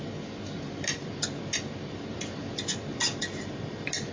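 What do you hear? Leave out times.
Metal fork clinking and scraping against a ceramic plate while mixing noodles: light, irregular clicks, about a dozen scattered through.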